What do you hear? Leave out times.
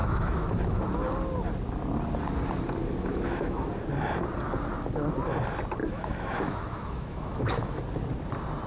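Outdoor pond ambience: a steady low rumble of wind on the microphone, with short animal calls scattered throughout. A few sharp knocks and clicks from the fishing gear.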